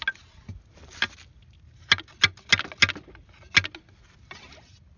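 Chain shot (lead balls joined by a chain) being rammed down a black-powder cannon's bore with a wooden rammer: a string of sharp metallic clinks and knocks as the chain and balls rattle in the barrel.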